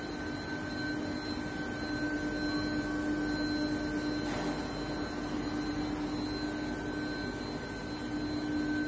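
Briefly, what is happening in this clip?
Steel-bar induction hardening and tempering line running.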